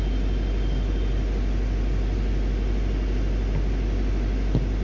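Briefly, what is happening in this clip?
A steady low rumble.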